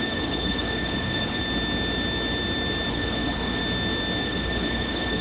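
Room tone: a steady low hiss with a few faint, high, unchanging tones, and no distinct sounds.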